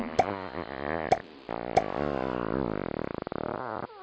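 A person's voice making low, wavering buzzing noises, with a few sharp clicks, that break into a rapid flutter near the end.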